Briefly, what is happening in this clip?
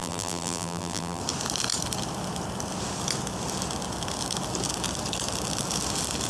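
Birch bark and thin kindling burning with a crackle and a handful of sharp pops.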